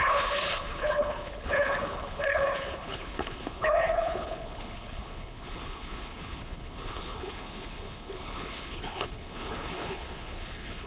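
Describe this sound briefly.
Rabbit hounds baying on a rabbit's scent.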